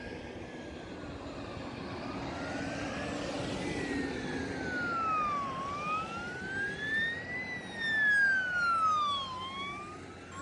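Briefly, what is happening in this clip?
Fire appliance sirens on a slow wail, rising and falling steadily, with the engine of a fire truck swelling and fading as it drives past.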